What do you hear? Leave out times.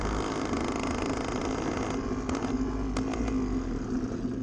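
80cc motorbike engine running at a steady pitch while riding at constant speed.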